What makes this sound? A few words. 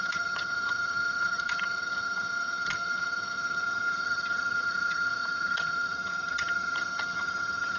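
cassette mechanism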